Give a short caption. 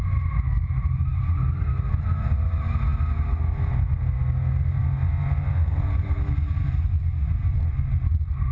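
Inside the cabin of a 2005 Porsche 997 Carrera 2, its flat-six engine pulls hard under load, the engine note climbing and dropping again several times as the car accelerates and shifts gear, over a steady low rumble of road and wind noise.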